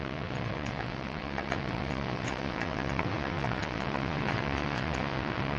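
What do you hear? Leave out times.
Scattered light metallic clicks and taps of a wrench on the brake line fittings of the master cylinder, over a steady background hum.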